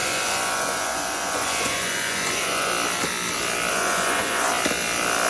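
Dyson V8 cordless stick vacuum running steadily, its motor whining as the motorized brush head is pushed across a tile floor, with a few faint clicks along the way.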